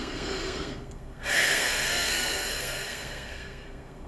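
A woman breathing deeply. A softer breath comes in the first second; after a brief pause, a louder, longer breath starts abruptly and fades out over about two seconds.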